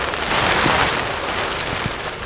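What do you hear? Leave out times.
Tent rainfly fabric rustling and swishing as it is flung over a dome tent and dragged across its top, in several loud swells of crumpling noise.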